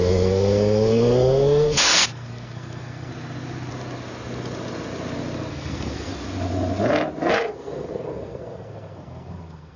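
Honda CBR1000RR inline-four engine accelerating, heard from on the bike, its pitch climbing steadily until it cuts off abruptly about two seconds in. Then a 2020 Shelby GT500's supercharged V8 rumbles low as the car rolls slowly, with a brief louder swell about seven seconds in, fading near the end.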